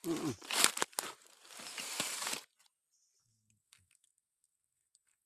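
Rustling and crackling of dry leaves and twigs with a few sharp clicks, as the phone is swung through forest undergrowth; it stops abruptly after about two and a half seconds, leaving near silence.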